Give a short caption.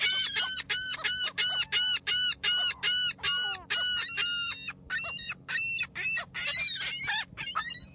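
Gulls calling repeatedly around the hand-held food, many short harsh calls overlapping.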